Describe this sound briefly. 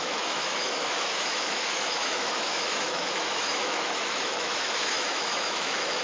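Container flat wagons of a freight train rolling past at close range: a steady rumble of wheels on rail, with high-pitched wheel squeal coming and going as the wheels take the curve.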